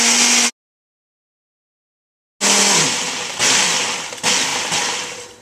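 Countertop blender motor running at full speed with a steady whine, cut off abruptly about half a second in. After a gap of total silence it runs again in three short spurts about a second apart, each fading as the blades spin down.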